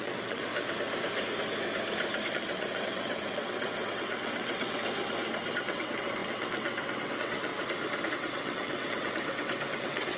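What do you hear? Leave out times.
Crawler dozer's diesel engine working under load, with its steel tracks clanking as it pushes dirt.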